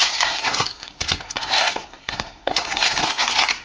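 Foil-wrapped trading card packs crinkling and rustling against each other and their cardboard box as they are pulled out and stacked, in three bursts.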